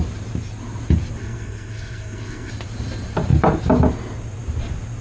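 Light knocks and taps of a whirligig's propeller blades being handled and set against a wooden workbench, with a few soft taps early on and a louder cluster of knocks about three and a half seconds in.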